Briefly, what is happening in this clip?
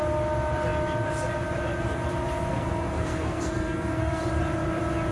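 Electric bus traction motor whining, heard from inside the passenger cabin: several steady high tones over the low rumble of the moving bus.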